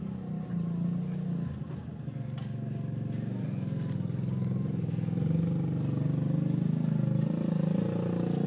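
Corded electric hair clippers buzzing steadily as they cut through a man's hair, getting a little louder a few seconds in as they press into the hair.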